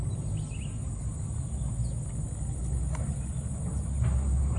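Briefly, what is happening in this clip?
Outdoor ambience: a steady high drone and a low rumble.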